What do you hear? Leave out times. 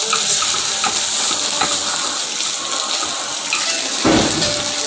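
Bitter melon and egg sizzling in a small nonstick wok while being stirred with wooden chopsticks, with light ticks of the chopsticks against the pan.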